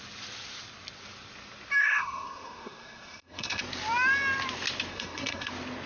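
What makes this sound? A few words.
cat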